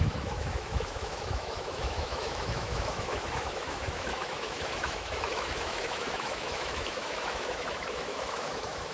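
Shallow rocky mountain stream babbling steadily as water spills over and between stones.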